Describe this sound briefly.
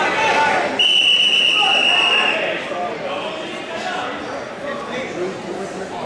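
Referee's whistle in a gym.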